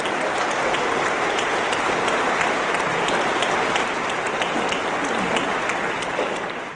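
Large audience applauding: dense, steady clapping that fades out near the end.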